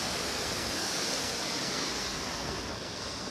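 Water rushing through the open paddles of a canal lock gate, a steady gushing that grows a little fainter near the end.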